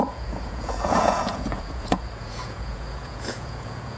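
Steady high chirring of crickets, with a few sharp knocks and a brief rustle close to the microphone about a second in: handling noise from a clip-on microphone that has fallen.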